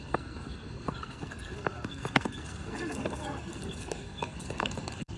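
Ambience of an amateur cricket match in play: faint, distant voices of players, with scattered light taps and knocks. The sharpest knock comes about halfway through.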